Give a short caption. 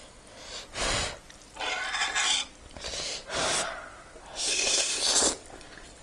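Close-miked slurping and chewing of spicy Shin Ramyun noodles in soup: irregular wet mouth clicks, sucking slurps and smacks.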